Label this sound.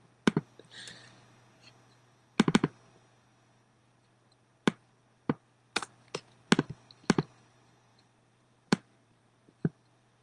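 computer mouse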